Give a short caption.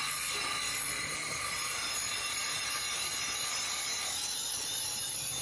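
Bench grinder running while a steel hunter-axe head is held against its spinning pink wheel: a steady grinding whine with rubbing hiss. It eases and returns a few times as the piece is shifted on the wheel.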